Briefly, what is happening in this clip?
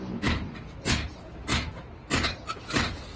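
Hammer striking the steel lever handle of a screw-type wheel stud press clamped on a brake drum hub.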